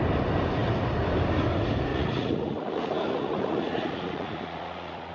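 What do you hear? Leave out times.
Jet airliner's engines on landing approach.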